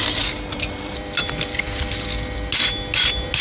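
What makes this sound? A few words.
wire brush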